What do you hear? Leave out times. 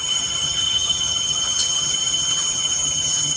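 Chorus of night insects chirring steadily in several high, unbroken tones.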